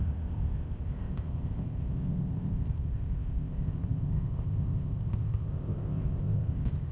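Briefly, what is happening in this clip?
A Ford Ranger pickup's engine heard from inside the cabin while driving over desert sand, its note rising and falling repeatedly as the throttle is pressed and eased. Scattered clicks and knocks run through it.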